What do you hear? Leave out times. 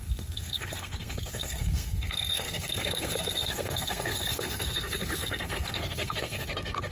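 Dogs panting as they move about in grass, with light rustling and small scattered clicks.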